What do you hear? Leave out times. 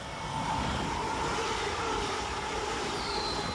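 Class 350 Siemens Desiro electric multiple unit approaching and passing close by.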